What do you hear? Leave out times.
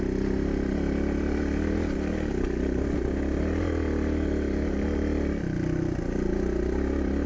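Suzuki DR200's single-cylinder four-stroke engine running while being ridden, its revs rising and falling as the throttle opens and closes.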